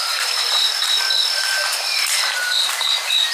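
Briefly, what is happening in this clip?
Crickets chirping in a steady high trill with rhythmic pulsing notes, while birds call in short whistled notes, some falling in pitch. A few sharp taps come through.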